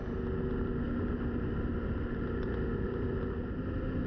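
Motorcycle engine running steadily at road speed, heard from a camera on the bike, with a steady rumble of wind and road noise.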